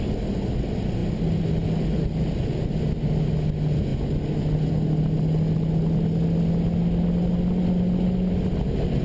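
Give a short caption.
Mazdaspeed3's turbocharged 2.3-litre four-cylinder heard from inside the cabin, held at steady high revs with a few brief breaks.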